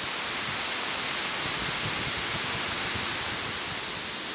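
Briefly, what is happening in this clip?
Heavy rain pouring steadily, with runoff streaming off a roof edge.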